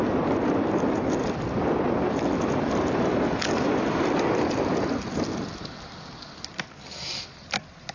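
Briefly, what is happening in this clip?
Wind rushing over the microphone of a camera on a moving bicycle, with clicks and rattles from the bike.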